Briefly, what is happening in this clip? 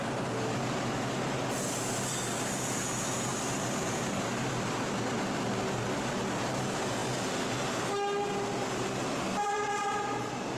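New York City Subway R62A train pulling out of a station, a steady loud rumble of its motors and wheels on the rails as the cars pass.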